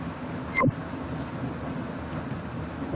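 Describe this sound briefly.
Computer keyboard typing: irregular keystrokes clicking over a steady background hiss.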